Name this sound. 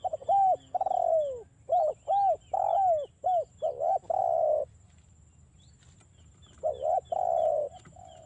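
spotted dove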